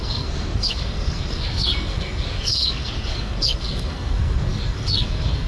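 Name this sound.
birds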